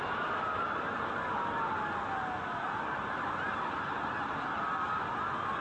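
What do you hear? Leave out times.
Many emergency-vehicle sirens wailing at once, their rising and falling tones overlapping steadily over a background of street noise.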